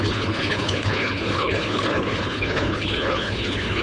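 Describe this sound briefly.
Many small birds chirping and whistling at once, a dense chorus of short calls and little rising and falling whistles over a steady hiss.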